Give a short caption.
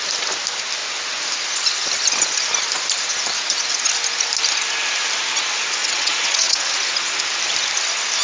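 Steady hiss with many scattered clicks and ticks from a bicycle rolling over city pavement, with a few sharper knocks.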